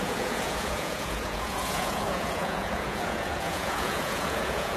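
Steady rushing water noise from a swimming pool, with a low rumble underneath.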